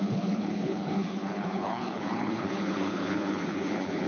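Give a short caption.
Several underbone (bebek) racing motorcycles running together, their engines overlapping and rising and falling in pitch as the riders rev and ease off.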